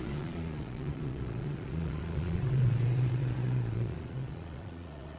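Low engine rumble of a passing motor vehicle, growing louder to a peak about two and a half seconds in and then fading away.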